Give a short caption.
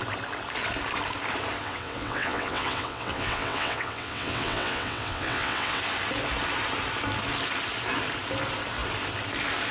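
Chicken pieces sizzling and crackling as they fry in deep hot oil in a cast-iron karahi on high heat.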